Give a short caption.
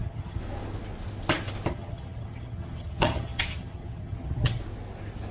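Kittens playing on a hardwood floor: a handful of short, sharp taps and knocks at irregular moments.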